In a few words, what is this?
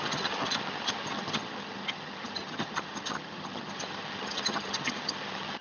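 bearing puller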